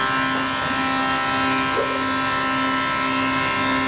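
A Tongan TA845 hydraulic clamp carrier (wood glue press) running: a loud, steady mechanical whine made of many even tones, over a low hum that swells and fades about once a second.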